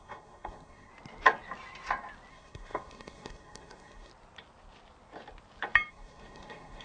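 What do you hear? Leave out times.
Metal brake parts and tools clinking and knocking as a Mazda MX-5's rear brake caliper and pads are refitted by hand. The knocks are irregular, about a dozen, and a few of the louder ones ring briefly like metal on metal.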